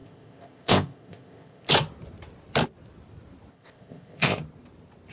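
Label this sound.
slime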